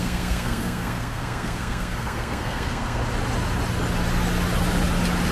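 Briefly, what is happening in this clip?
Traffic on a rain-wet city street: a steady hiss of tyres on wet pavement over a low engine hum from passing vehicles.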